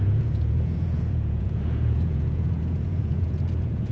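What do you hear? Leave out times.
Low, steady drone of engine and tyres heard from inside a car's cabin while driving on a snow-covered highway, with scattered light ticks.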